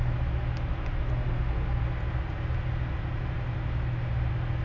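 Steady low hum under a noisy background, with a few faint light clicks in the first second or so as a thin blade or pick works along the edge of a phone's back panel.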